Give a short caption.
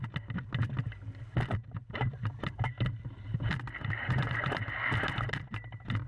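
Small sailing dinghy under way in choppy water: a steady low wind rumble on the microphone with water splashing and slapping against the hull, and many irregular sharp knocks and taps from the boat.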